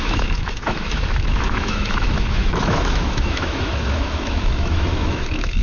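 Downhill mountain bike rolling fast over a dirt and gravel trail: tyre noise and rattling of the bike, with wind rushing over the microphone. A brief louder rush about two and a half seconds in.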